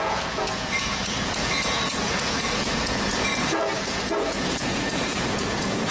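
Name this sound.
freight train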